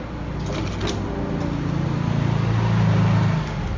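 Electric motor of an ETON ET-Q7 automatic cup sealing machine running through a sealing cycle: a low hum that swells and then stops shortly before the end, with a few light clicks in the first second and a half.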